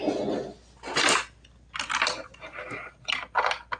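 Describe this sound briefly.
Handling noise close to the microphone.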